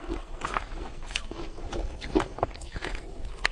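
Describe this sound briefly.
Close-miked biting and chewing of soft shaved ice coated in matcha powder: a dense, irregular crunching and crackling that runs without a pause.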